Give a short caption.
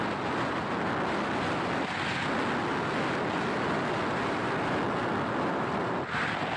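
Wind rushing over the microphone of a moving vehicle, with road noise beneath: a loud, steady rushing that barely changes.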